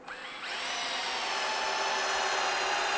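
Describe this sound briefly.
Cordless drill driving a countersink bit into mahogany.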